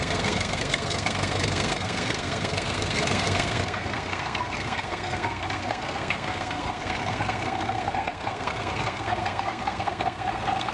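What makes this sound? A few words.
crawler tractor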